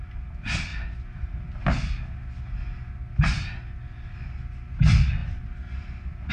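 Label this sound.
breathing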